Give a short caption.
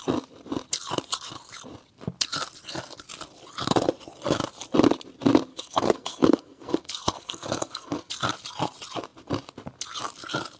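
Close-miked freezer frost crunching as it is bitten and chewed: a dense, rapid run of crisp crunches with no pause.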